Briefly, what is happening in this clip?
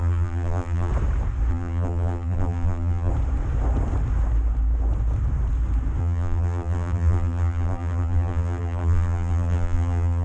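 Loud, steady wind rush buffeting the microphone of a bike-mounted action camera as the bike rides along at speed.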